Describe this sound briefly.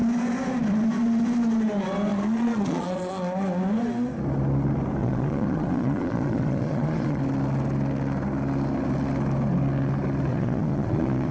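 Loud rally car engines.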